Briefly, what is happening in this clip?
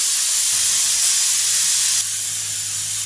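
Steady high hiss of compressed air from a gravity-feed spray gun, blown over fresh paint to evaporate the thinners.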